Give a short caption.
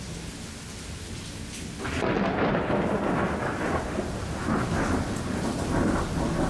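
Thunderstorm with steady heavy rain.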